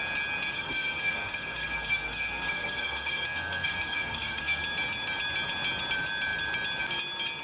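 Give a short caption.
Railway level crossing warning bells ringing continuously with a rapid, even rhythm while the boom gates are down and the lights flash, signalling an approaching train.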